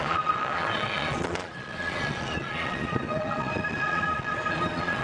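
Large diesel trucks idling, a low steady rumble, with several steady high tones at different pitches sounding over them and changing about halfway through.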